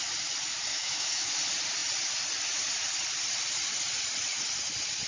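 Narrow-gauge steam locomotive blowing off steam: a loud, steady hiss that stops abruptly near the end.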